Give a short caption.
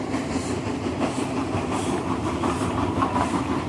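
O-gauge model trains running on three-rail track.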